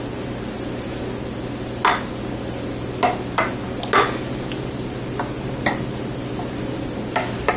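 A metal utensil clinking lightly against a glass baking dish, about eight irregular taps while it stirs and mashes a gelatin mixture.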